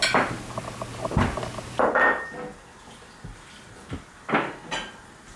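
Crockery clinking and knocking as dishes are set out, a series of separate sharp clinks, one ringing briefly about two seconds in.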